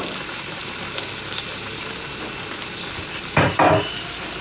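Sliced onions sizzling steadily in lard in an aluminium pressure cooker pan. A wooden spoon stirs them, with a short scrape at the start and two louder scrapes close together near the end.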